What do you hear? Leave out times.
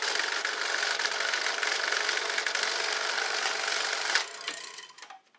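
Desktop friction-roller banknote counter running a stack of about a hundred bills.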